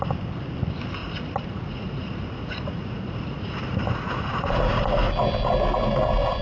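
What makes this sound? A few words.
sailboat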